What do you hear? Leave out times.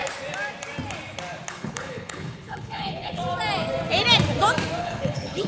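Basketballs bouncing on a gym's hardwood floor during play, amid the voices of players and spectators echoing in the large hall.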